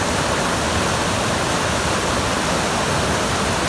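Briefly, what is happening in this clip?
South Fork Snoqualmie River rapids rushing over boulders, a steady, unbroken whitewater rush. The river is running high in flood after heavy rain.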